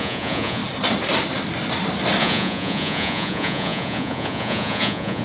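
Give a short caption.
Sommer Synoris 550 garage door opener running quietly, raising a new Raynor sectional door.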